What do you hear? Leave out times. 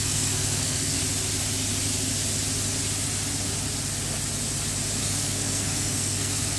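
Cooker-hood extractor fan running steadily with a low hum and an even rush of air, over the sizzle of pork slices frying in oil in two pans.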